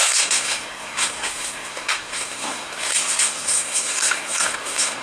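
Magic: The Gathering cards from a freshly opened booster pack being handled and flipped through by hand: soft, irregular card clicks and snaps, about one or two a second.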